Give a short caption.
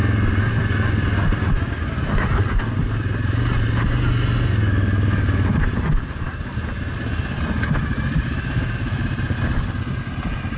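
Suzuki KingQuad 750 ATV's single-cylinder engine running under way, its pitch rising and falling with the throttle, with scattered knocks and rattles from the machine over the rough trail.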